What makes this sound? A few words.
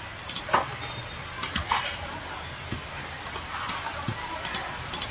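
mouse click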